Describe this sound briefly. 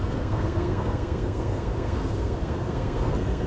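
Station escalator running: a steady low rumble, with scattered faint clicks from the moving steps.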